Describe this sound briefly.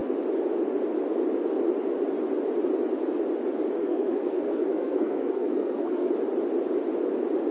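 Electric fan running with a steady, unchanging rushing noise, deeper than a hiss, with no rhythm or breaks.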